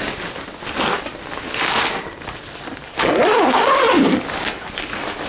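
Fabric of a Snugpak Special Forces bivvy bag rustling in several bursts as it is smoothed and tucked into place by hand, the longest about halfway through.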